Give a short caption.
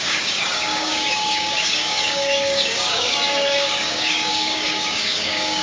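Dawn chorus of many birds chirping densely and continuously from a tree, with a faint steady tone underneath.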